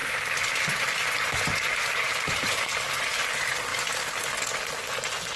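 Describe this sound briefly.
Two eggs sizzling and crackling in hot oil with fried garlic in a nonstick wok, with a metal spoon knocking and scraping against the pan now and then as they are stirred.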